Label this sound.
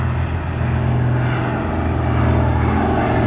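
aircraft engine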